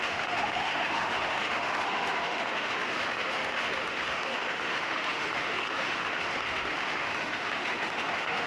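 Large concert-hall audience applauding steadily: dense, even clapping with no break.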